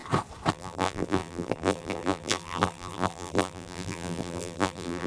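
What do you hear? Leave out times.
Close-miked crunching and chewing of shaved ice heavily coated in sweet-potato powder: a dense run of crackling crunches.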